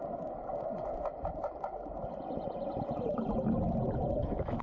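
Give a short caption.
Muffled rushing and gurgling of pool water and bubbles heard through an underwater camera, with irregular low thumps and knocks as swimmers move through the water.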